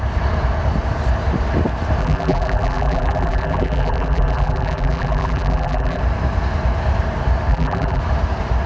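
Heavy diesel engine running steadily: a deep rumble under a steady hum, with a few faint knocks.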